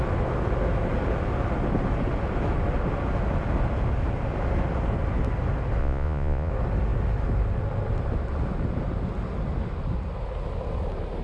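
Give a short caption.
Yamaha XMAX scooter's single-cylinder engine running on the move, under a steady rush of wind and road noise.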